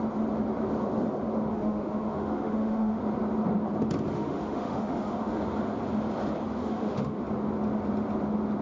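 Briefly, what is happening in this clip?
Keisei commuter train heard from inside the car while running, a steady rumble with a constant motor hum.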